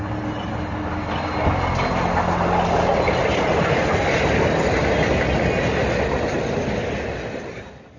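Steam-hauled train led by ex-FEC 4-6-2 Pacific locomotive #148 rolling past, a dense rumble and wheel noise that swells as the engine and cars go by close and fades away near the end.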